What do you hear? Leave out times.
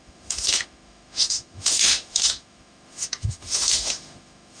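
Pattern paper rustling and crinkling as hands lay and slide a flexible tape measure along the drafted armhole line, in a string of short scratchy bursts.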